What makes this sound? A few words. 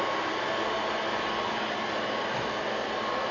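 robot vacuum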